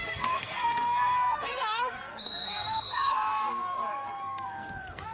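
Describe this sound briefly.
Football spectators on the sideline shouting and cheering over one another during a play.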